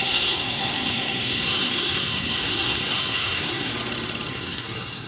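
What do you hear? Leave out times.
Wood lathe motor humming while a bowl gouge hollows a spinning half-green cherry plate blank, a steady hiss of wood being cut.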